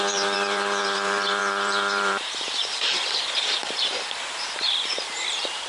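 Carp bite alarm sounding one steady, unbroken tone for about three seconds before cutting off abruptly, signalling a small take on the rod. Birds chirp in the background throughout, with a couple of sharp clicks later on.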